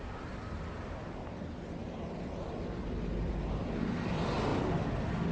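Outdoor street ambience with a vehicle going past, growing louder and peaking about four and a half seconds in.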